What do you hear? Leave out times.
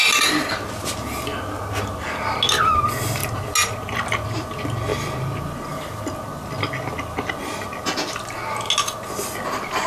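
A metal spoon clinking and scraping on a ceramic plate as food is scooped up.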